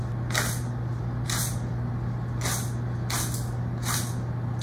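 Hand-twisted spice mill grinding salt and pepper: a series of short rasps, about one or two a second, one per twist, over a steady low hum.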